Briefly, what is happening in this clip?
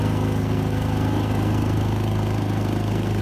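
6.5 hp Predator single-cylinder four-stroke gas engine running steadily at cruising throttle, driving a small boat across shallow water.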